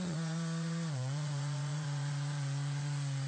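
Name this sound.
chainsaw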